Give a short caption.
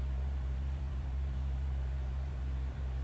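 A blue felt-tip marker colouring on notebook paper, its soft scratching faint under a steady low hum and hiss that holds unchanged.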